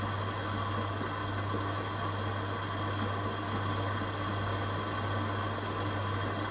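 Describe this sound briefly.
AEG 8000 Series Lavamat front-loading washing machine running a wash: the drum tumbling wet laundry while water streams into it, over a steady low hum.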